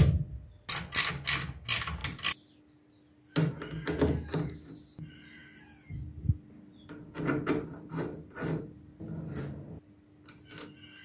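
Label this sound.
arc welder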